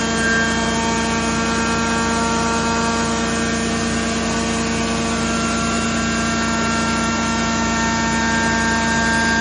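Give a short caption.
Prochem Legend truckmount carpet-cleaning unit running.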